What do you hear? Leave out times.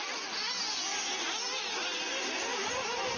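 Several 1/8-scale nitro RC buggy engines racing together, a high-pitched whine that wavers up and down as the cars accelerate and brake.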